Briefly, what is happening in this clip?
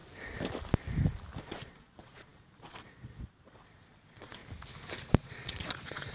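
Footsteps on a dirt trail, with scattered clicks and rubbing from a handheld phone being moved about.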